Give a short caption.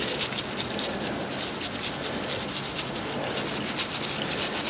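Toothbrush scrubbing tarnish off a small brass model locomotive part.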